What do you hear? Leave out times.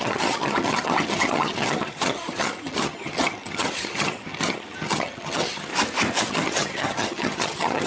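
A basenji digging at a fabric pet bed with its front paws.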